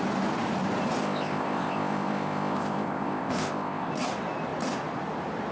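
A straight edge scraped across bedding sand in several short, gritty strokes as the sand is levelled for paving, over steady background noise.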